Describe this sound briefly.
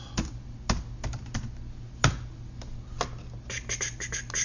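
Laptop keyboard keys pressed in scattered, irregular clicks.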